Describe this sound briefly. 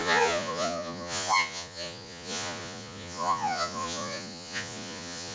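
Young children's high-pitched voices: short squeals, exclamations and giggles in bursts.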